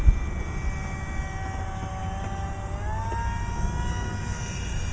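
RC model airplane's motor and propeller whining steadily as it flies past, the pitch rising about three seconds in.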